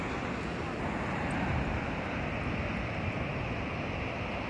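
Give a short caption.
Steady rush of ocean surf breaking, mixed with wind on the microphone.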